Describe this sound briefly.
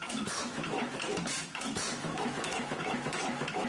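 Root & Vandervoort hoist engine, an old stationary gasoline engine, running steadily with a fast, even clatter of strokes, newly brought back to life after many years standing unused.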